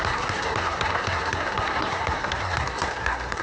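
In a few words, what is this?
audience applause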